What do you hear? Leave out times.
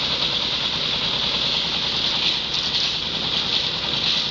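Engine-driven drum concrete mixer running steadily, its engine chugging evenly as the drum turns.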